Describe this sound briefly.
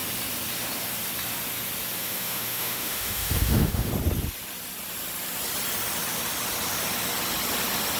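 Bottling-line machinery running: a steady hiss with low motor hum from the stainless-steel conveyors and filling equipment.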